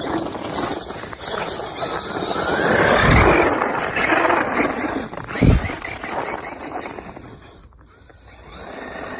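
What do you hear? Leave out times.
Traxxas E-Revo 2.0 RC truck's electric motor whining up and down on the throttle, its tyres spinning and sliding on snow and ice.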